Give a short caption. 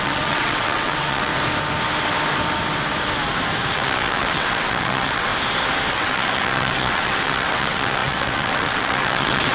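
Onboard sound of a Bixler RC foam plane in flight.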